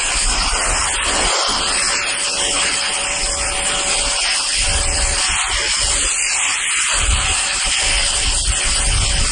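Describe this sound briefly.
Water jet from a Ryobi electric pressure washer's turbo nozzle hissing steadily against asphalt shingles as moss is blasted off, with a steady hum underneath.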